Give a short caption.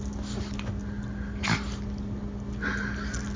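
Two small dogs, one a Chihuahua, play-fighting: brief growls and whines over a string of quick, sharp snaps and scuffles.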